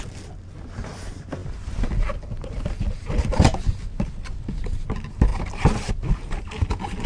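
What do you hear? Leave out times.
Plastic shrink wrap being torn off a sealed trading-card box and the cardboard box opened: irregular crinkling, tearing and rustling.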